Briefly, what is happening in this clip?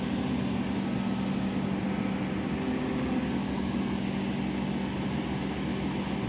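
Diesel engines of a truck-mounted concrete boom pump and a Mercedes-Benz transit mixer running steadily while the pump operates, a continuous drone.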